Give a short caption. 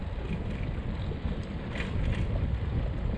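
Wind buffeting a GoPro Hero 7 Black's microphone: an uneven low rumble that goes on throughout.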